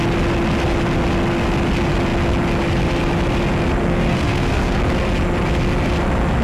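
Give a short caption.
Homemade foam RC plane's motor and propeller in flight, heard from its onboard camera: a loud, steady drone holding one pitch, with wind rushing over the microphone.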